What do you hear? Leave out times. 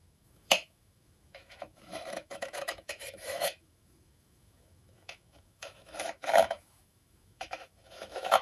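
Scratchy handling sounds and a few sharp knocks as a pencil marks and traces on a wooden block.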